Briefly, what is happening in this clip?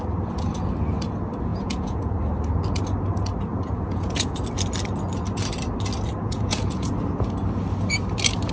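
Metal climbing gear on a harness (carabiners and protection) clinking and jingling in scattered small clicks as the climber moves, over a steady low rushing background.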